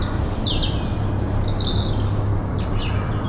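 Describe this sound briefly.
Small birds chirping and singing in short, quick phrases of high notes, over a steady low rumble.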